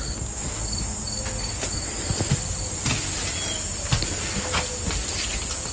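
Steady high-pitched drone of insects calling outside, with a few faint footsteps and taps on the bus floor.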